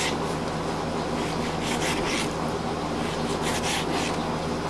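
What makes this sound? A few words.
hand rubbing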